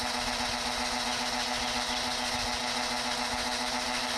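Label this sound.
spray pump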